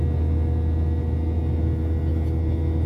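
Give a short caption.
Steady cabin noise of a Ryanair Boeing 737-800 climbing after take-off: a deep, even rumble from the jet engines and airflow, with several faint steady tones above it that drift slowly in pitch.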